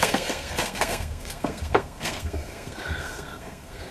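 Packaging rustling and crinkling as it is opened by hand, in scattered irregular crackles.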